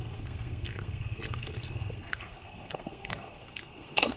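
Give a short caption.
Close-miked eating sounds as a man eats rice with his hand: wet chewing and mouth clicks with scattered sharp clicks.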